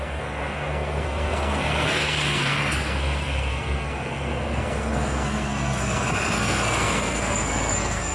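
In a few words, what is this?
bus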